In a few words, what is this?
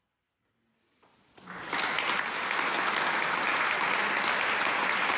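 applause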